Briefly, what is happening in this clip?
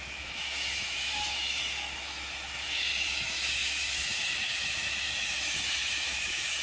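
Boom-mounted rotary tree-trimming saw whining high and steady.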